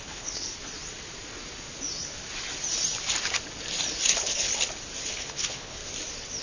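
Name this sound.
animal call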